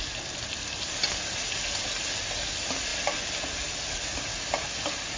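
Wet onion, garlic and tomato paste sizzling as it fries in hot oil in an aluminium pressure cooker, with a steady hiss. A metal spoon stirring it clinks against the pot several times, more often near the end.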